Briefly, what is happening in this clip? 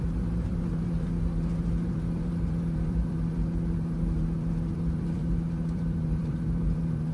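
1998 Peterbilt 379 semi truck's diesel engine droning steadily at highway cruise, heard from inside the cab.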